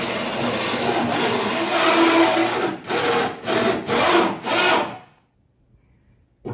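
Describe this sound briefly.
Cordless drill with a 2 1/8-inch hole saw cutting through the sheet-steel side wall of a pickup bed.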